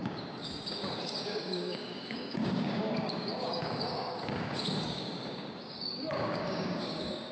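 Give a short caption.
Live basketball game sound in an echoing sports hall: a ball bouncing on the hardwood court now and then, under indistinct voices of players and people courtside calling out.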